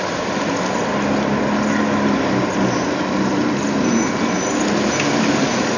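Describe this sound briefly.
Passing road traffic: engine hum that rises and fades several times.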